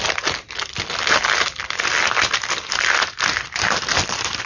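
Plastic packaging crinkling as a strip of small plastic bags of diamond-painting rhinestones is handled. It is a dense, irregular run of crackles.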